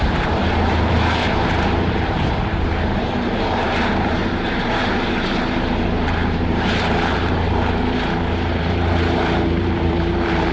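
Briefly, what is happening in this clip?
Steady drone of a firefighting helicopter's engine and rotor, with a few low hum tones held throughout.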